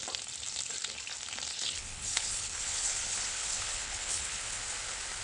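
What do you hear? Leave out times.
Drumstick (moringa) pieces sizzling in oil in a stainless steel kadai, with sharp clicks and scrapes of a steel spoon against the pan as they are stirred.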